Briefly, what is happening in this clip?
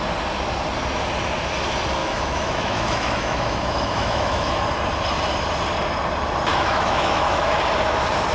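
Leonardo AW169 twin-engine helicopter's turboshaft engine starting with the rotors not yet turning: a high turbine whine climbs slowly in pitch over a steady rush.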